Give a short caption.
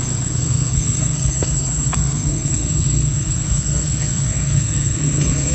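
A motor vehicle engine running steadily.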